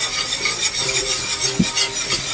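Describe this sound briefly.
A wire whisk scraping rapidly and steadily round a frying pan, stirring flour into hot bacon grease to make a roux.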